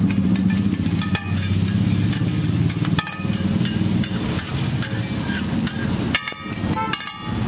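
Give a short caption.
Chopped onions, tomatoes and coriander frying in oil on a large flat griddle.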